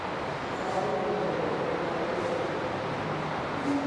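A steady, loud rushing noise with no clear source. Faint tones sit in it from about one to two and a half seconds in.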